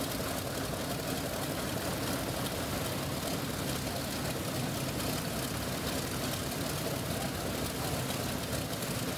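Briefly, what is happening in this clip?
Pratt & Whitney R-1830 Twin Wasp radial engines of a B-24 Liberator bomber running steadily at low power during a ground run-up, a heavy, even drone.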